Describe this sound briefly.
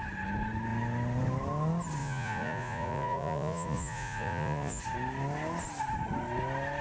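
Drift car sliding sideways with its tires squealing steadily.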